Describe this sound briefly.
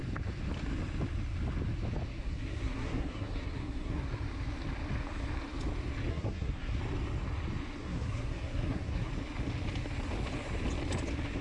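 Wind rumbling on the microphone and mountain-bike tyres rolling fast over a dry dirt singletrack, with small clicks and rattles from the bike throughout.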